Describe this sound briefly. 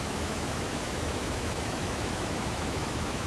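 Waterfall.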